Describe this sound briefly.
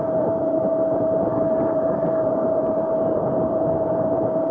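Razor SX500 electric dirt bike riding at a steady speed, its electric motor whining at one unchanging pitch over a constant rush of wind and tyre noise.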